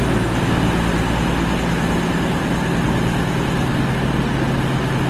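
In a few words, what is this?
diesel train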